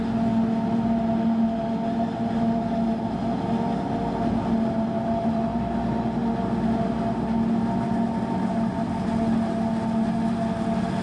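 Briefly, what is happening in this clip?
John Deere 7450i self-propelled forage harvester at work chopping maize, with the tractor and trailer running alongside to take the crop: a steady, loud machine drone carrying several high, steady whining tones.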